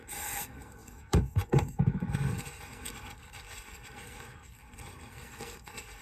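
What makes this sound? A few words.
tissue rubbing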